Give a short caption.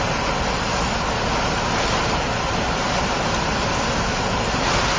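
Hurricane-force wind and driving rain on a moving car, heard from inside the cabin along with tyres on the wet road.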